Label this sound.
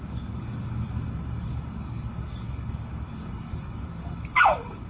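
animal call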